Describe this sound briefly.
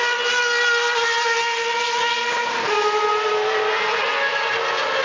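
Superleague Formula race cars' V12 engines at racing speed: engines shift down in steps.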